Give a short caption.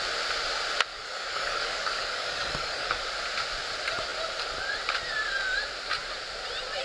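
Steady rushing of flowing river water.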